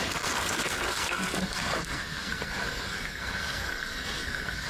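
Spinning reel being cranked to retrieve line: a sharp click about a second in, then a steady whine from the turning reel.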